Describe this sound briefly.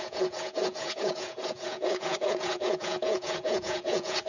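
Hand saw cutting through a piece of firewood in quick, even strokes.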